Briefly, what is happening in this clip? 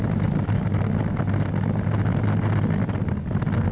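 Dong Fang 200cc ATV engine running as the quad is ridden, its note swelling and easing again and again as the throttle is worked.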